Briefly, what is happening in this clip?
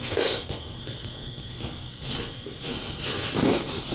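Scissors cutting and scraping through clear packing tape on a cardboard box, an irregular series of short crackling snips and rasps, about half a dozen of them louder.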